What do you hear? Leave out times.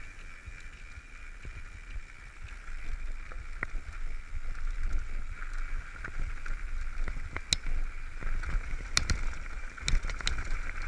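Mountain bike rolling fast down a rough gravel track, heard from the rider's own camera: a low rumble of wind and tyres on loose stones, with a steady high buzz throughout.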